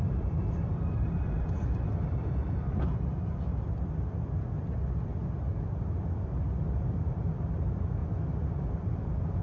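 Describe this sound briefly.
Steady roar of an airliner's jet engines and airflow heard inside the passenger cabin during the descent to land.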